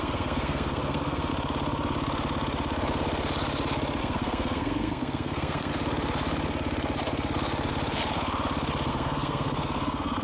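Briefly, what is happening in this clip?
Dirt bike engine running at low speed, the revs rising and falling, while brush and branches crackle and scrape against the bike.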